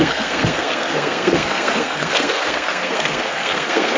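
Steady rush of wind and small waves around a bass boat, with a few soft low knocks of water slapping the hull.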